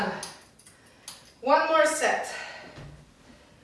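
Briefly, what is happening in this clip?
A woman breathing hard and letting out several short voiced exhales and gasps after an intense set of jump lunges.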